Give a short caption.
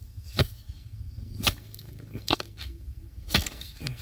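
A hand digging blade scraping and striking loose soil and dry bamboo leaves while a bamboo shoot is dug out.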